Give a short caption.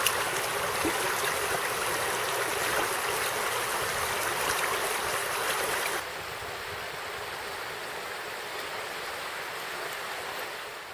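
Shallow river rushing over stones in riffles.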